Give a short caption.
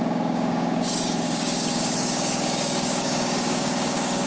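A homemade table circular saw, belt-driven by a single-cylinder Dongfeng-type diesel engine, rips a wooden plank. The engine runs steadily throughout.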